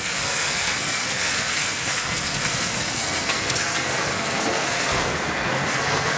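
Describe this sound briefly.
Heavy hydraulic excavator's diesel engine and hydraulics running as its sorting grab dumps scrap iron into a steel container, with continuous metal scraping and clattering.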